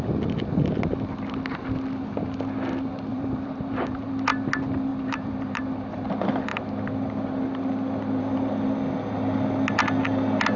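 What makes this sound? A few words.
vehicle engine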